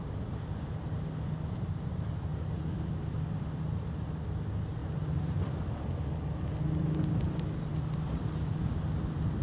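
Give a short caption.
Engine of a tour boat under way, a steady low drone with a rushing haze of wind and water over it.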